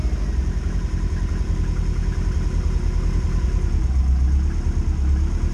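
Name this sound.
car engine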